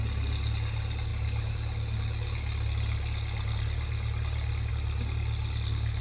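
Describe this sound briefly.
A few sharp metallic clinks of wrenches working bolts on a hay baler's knotter, over a steady low rumble.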